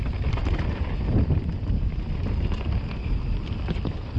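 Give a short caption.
Wind buffeting the microphone over the rolling of a mountain bike's Schwalbe Hans Dampf tyres on a rocky dirt descent, with frequent rattles and knocks as the bike goes over rocks and roots.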